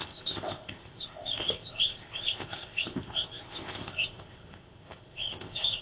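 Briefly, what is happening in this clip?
Baby chicks and a duckling peeping in rapid, short, high chirps that fall in pitch.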